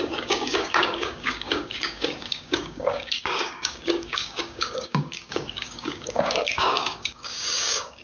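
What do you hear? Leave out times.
Close-miked eating.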